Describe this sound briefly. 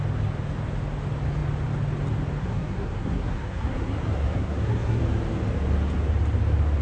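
Low rumble of a running engine.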